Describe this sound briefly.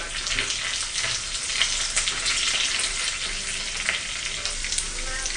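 Food frying in hot oil: a steady crackling sizzle with sharp pops here and there.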